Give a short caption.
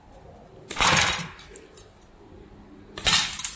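8 mm steel slingshot balls striking an enamelled steel bowl held in a small vise.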